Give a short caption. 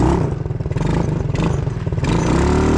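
Quad bike (ATV) engine running and revving up and down as it rides over cobbled lanes.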